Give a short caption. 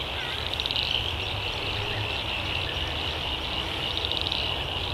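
Frog chorus.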